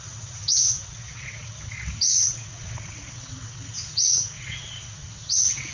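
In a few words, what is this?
bird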